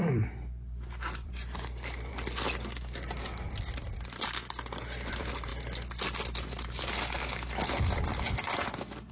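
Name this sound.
card pack wrapper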